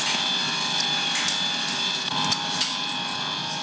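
Reel-to-reel cinema film projector running with a steady mechanical whir and clatter, with a few louder sharp clicks.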